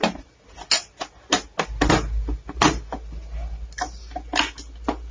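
Small metal tin being closed and handled: a string of irregular light clicks and taps, the two loudest about two and two and a half seconds in.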